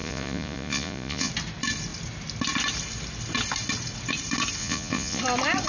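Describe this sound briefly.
Popcorn kernels popping in hot butter in a glass-lidded pan.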